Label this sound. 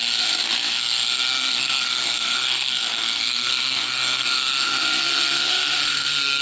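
dirt bike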